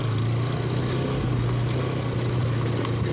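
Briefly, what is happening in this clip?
Small motorbike engine running steadily under way on a rough dirt track.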